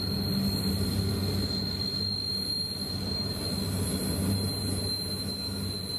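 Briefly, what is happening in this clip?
Empty iron ore wagons rolling past on steel rails with a steady low rumble. Over it sits a thin, steady high-pitched squeal from the wheels on the curve.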